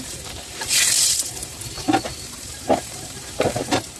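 Flatbread dough hissing briefly as it is laid on a hot iron tawa, followed by a few sharp clicks and knocks of kitchenware.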